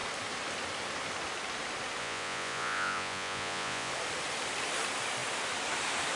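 Steady rush of breaking surf and rough sea waves, with a brief higher-pitched sound about two and a half seconds in.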